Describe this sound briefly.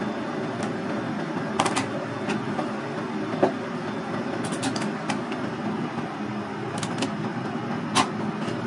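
Chef's knife cutting through crab leg shells on a plastic cutting board.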